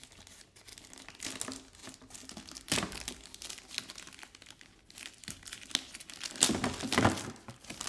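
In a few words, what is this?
plastic bag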